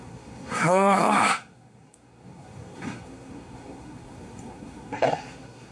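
A man's loud, rough vocal noise lasting under a second, about a second in, a pained reaction to the burn of pepper extract. A shorter, fainter noise follows near the end as he drinks from a cup.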